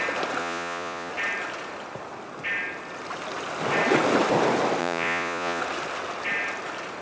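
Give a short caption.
Ocean surf.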